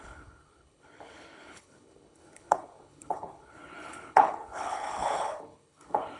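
Boiled potatoes being crushed by hand in a glass bowl: soft squishing and rubbing, with a few short knocks against the bowl.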